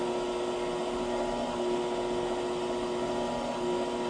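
Electric motor of a metal-shaping machine running steadily: a constant mechanical hum with a few steady tones and no hammer strikes.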